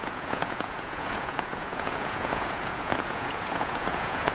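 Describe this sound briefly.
Steady rain: an even hiss with many small, sharp taps of drops.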